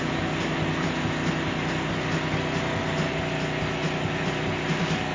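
Crane truck engine running steadily, a constant drone with no change in pitch.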